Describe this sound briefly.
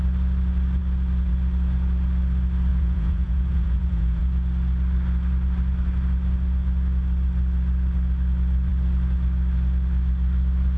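Hovercraft engine and lift/thrust fan running steadily at cruising speed, a loud, even drone with no change in pitch, heard close up from the hull.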